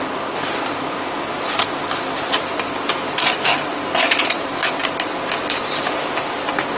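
Hands handling a DVD box set's paper episode insert and card disc sleeves: scattered light rustles and clicks, busiest from about three to five and a half seconds in.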